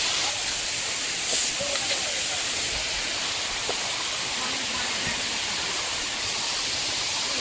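Steady hiss of falling water from a waterfall, with a few faint distant voices.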